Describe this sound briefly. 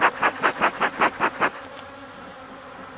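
Honeybees buzzing steadily around an open hive, agitated after alarm pheromone was released.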